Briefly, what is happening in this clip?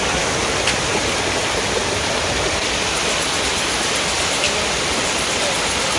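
Waterfall cascading over boulders into a rocky creek: a steady rushing of water.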